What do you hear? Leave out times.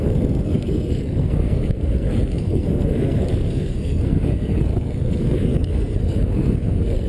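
Wind buffeting the microphone of a helmet-mounted action camera as the skier descends a powder slope: a loud, steady low rumble with no break.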